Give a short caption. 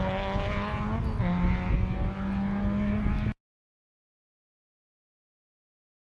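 Rally car engine pulling hard through the gears.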